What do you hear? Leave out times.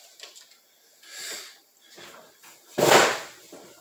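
Metal hand tools and brake cylinder parts knocking and clattering on a metal workbench during disassembly: a run of separate clinks and knocks.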